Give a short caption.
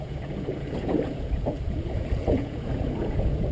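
Sea water lapping and slapping irregularly against the hull of a small drifting fishing boat.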